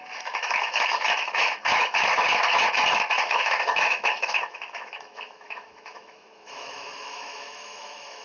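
Audience applauding, heard through laptop speakers, for about five seconds before it dies away. Then comes a steady, even whirr from small quadcopters hovering.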